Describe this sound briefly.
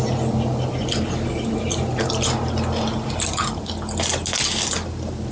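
Close-miked chewing of loaded nachos, with tortilla chips crunching in quick irregular bites.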